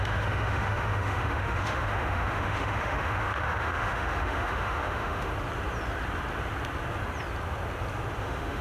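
Aircraft engine rumble slowly fading away after a pass, a steady low drone with faint short bird chirps over it.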